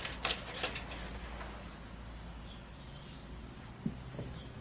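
Aluminium foil crinkling as it is pressed into place by hand, a burst of quick crackles in the first second, then quieter handling with a soft knock about four seconds in.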